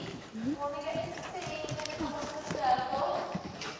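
Hoofbeats of a horse moving around an indoor arena on soft footing, with a person's voice speaking over them.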